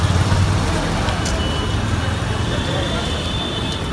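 Street traffic noise with a steady low engine hum, strongest at first and easing off after about a second.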